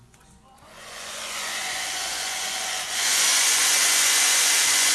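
Hair dryer blowing steadily, drying a coat of paint so a second coat can go on. It starts up about a second in and gets louder about three seconds in.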